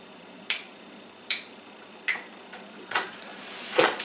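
A run of sharp clicks, about one a second at first, then coming quicker and louder near the end.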